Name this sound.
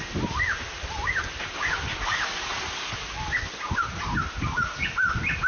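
bird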